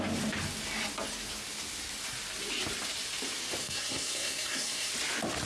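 Hot duck fat and drippings sizzling in a metal oven roasting tray while a utensil scrapes and clinks against the tray to gather the fat. The scrapes come in a cluster at the start and again near the end.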